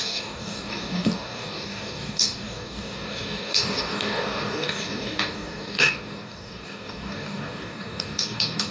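Scattered sharp clicks and taps of cosmetic bottles and caps being handled. The loudest comes about five and a half seconds in, and a quick run of clicks follows near the end.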